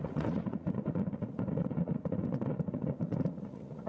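Distant fireworks barrage heard from about 2 km away: many shell bursts running together into a continuous rumble, with sharp crackles and pops on top, easing slightly near the end.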